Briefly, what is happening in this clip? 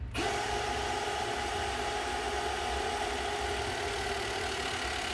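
Milwaukee M18 12-tonne battery hydraulic cable crimper's motor and pump running through a crimp on a copper cable lug.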